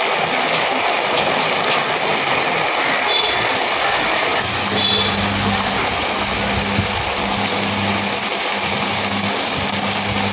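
Raw duck pieces and tomato-onion masala frying in a clay pot: a steady sizzle. From about four and a half seconds in, a low steady hum runs under it.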